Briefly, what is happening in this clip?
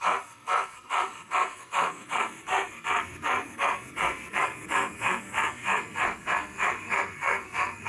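Steam chuffs from a DCC sound-fitted OO gauge model of an ex-NER J72 0-6-0 tank engine pulling away with its train.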